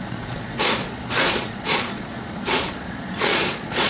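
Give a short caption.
Puffed semolina batbout flatbread being slid and turned by hand on a dry flat griddle pan.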